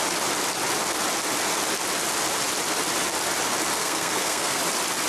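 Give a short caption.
Heavy tropical downpour: rain pouring down steadily and loudly.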